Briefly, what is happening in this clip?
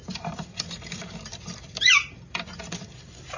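Alexandrine parakeet giving four short, sharp calls that fall steeply in pitch.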